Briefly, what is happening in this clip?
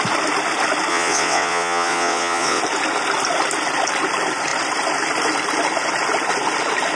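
Shallow river flowing over rocks.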